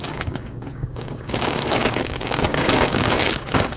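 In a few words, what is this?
plastic packaging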